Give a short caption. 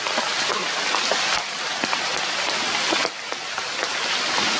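Steady rain falling: an even hiss with many raindrops ticking.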